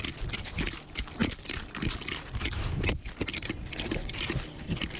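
A Weimaraner's paws crunching and scuffing on loose crushed-stone gravel, heard from a camera on its collar, in a quick irregular run of crunches.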